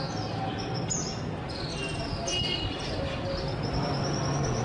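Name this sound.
birds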